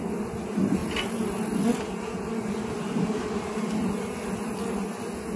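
Honey bees buzzing around an open Langstroth hive during an inspection, a steady hum.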